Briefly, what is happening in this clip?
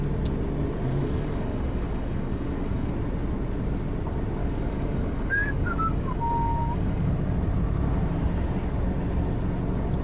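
Steady low rumble of a car's cabin with the engine running.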